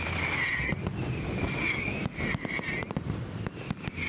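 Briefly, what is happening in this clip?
A fireworks display with aerial shells going off in quick succession: sharp bangs over a continuous booming rumble.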